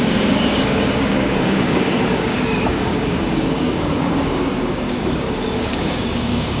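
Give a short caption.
Steady engine and road rumble inside a moving city bus, with a low hum that shifts slightly in pitch.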